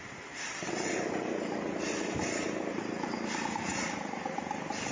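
Two-stroke Stihl chainsaw starting up about half a second in, then running steadily.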